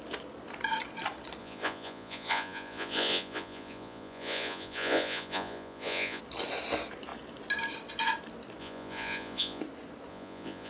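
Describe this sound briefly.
Close-miked eating: chewing and slurping of noodles.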